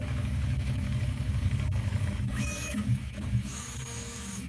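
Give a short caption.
Prusa i3 MK3 FDM 3D printer printing, its motors and fans running with a steady low hum.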